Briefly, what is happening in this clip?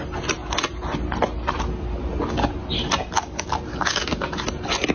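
A chocolate Labrador retriever chewing a raw bone close to the microphone: a dense run of rapid, crackling crunches and wet chewing.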